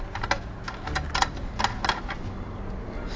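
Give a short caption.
A series of light, irregular metallic clicks and taps as the filler cap is worked off a custom aluminium motorcycle fuel tank.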